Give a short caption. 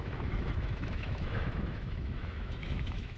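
Mountain bike rolling fast over rock and loose stones: tyres crunching, with constant small rattles and knocks from the bike, and heavy wind rumble on the helmet camera's microphone.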